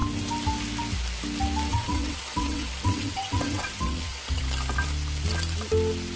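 Sauce frying and sizzling in a miniature wok while a tiny spoon stirs it, with a few light clicks. Sea snails are tipped into the pan about three and a half seconds in.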